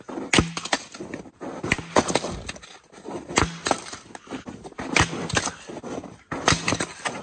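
An axe chopping firewood on a chopping block: five sharp strikes about every second and a half, each with a short splintering crack as the wood and bark give way.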